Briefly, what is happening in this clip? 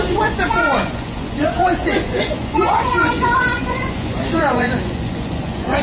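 Indistinct, fairly high-pitched voices talking and calling in short phrases over a steady hiss of running and splashing pool water.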